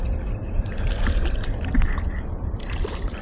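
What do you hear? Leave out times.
Hooked carp splashing and thrashing at the water's surface in a series of irregular splashes, over a steady low rumble.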